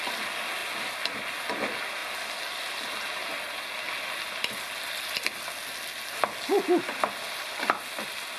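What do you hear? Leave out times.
Eggplant chunks and squirrel meat sizzling in a pot as they are stirred and turned with a wooden spoon.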